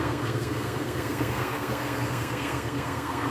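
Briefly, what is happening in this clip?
A steady low mechanical hum.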